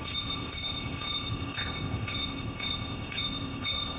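The gong of a Grandjean minute repeater pocket watch striking the time: nine evenly spaced strikes of the same note, about two a second, each ringing briefly and fading before the next.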